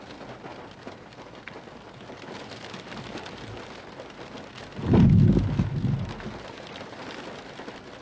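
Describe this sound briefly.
Steady rain that starts abruptly.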